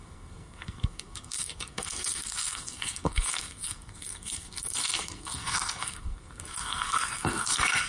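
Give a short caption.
Hands squeezing and kneading sticky glitter slime make a dense run of wet clicks, crackles and pops.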